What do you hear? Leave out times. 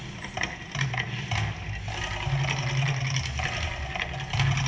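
Mirage volcano attraction erupting: deep rumbling booms come in uneven pulses over a steady rushing noise.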